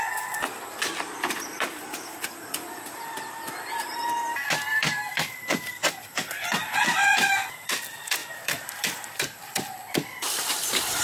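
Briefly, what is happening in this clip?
Crickets chirring in a steady high drone, with faint knocks of a digging stick working soil.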